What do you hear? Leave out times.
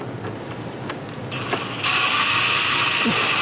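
Workshop sounds.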